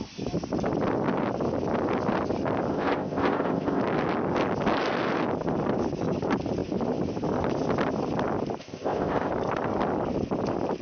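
Wind buffeting the camera microphone, a loud, rough rumble that dips briefly about eight and a half seconds in and again near the end.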